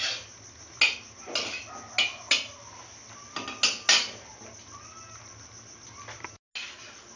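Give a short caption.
A metal spoon clinking and scraping against a glass ghee jar and a kadai as ghee is spooned into a little hot mustard oil and stirred. About a dozen sharp clinks come scattered through.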